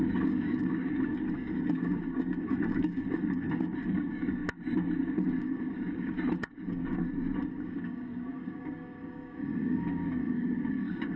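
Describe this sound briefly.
Homemade off-road vehicle under way, its engine running steadily and loud, heard from under the chassis at the rear axle.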